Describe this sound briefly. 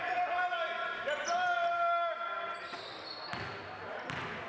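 Basketball game on a gym's hardwood floor.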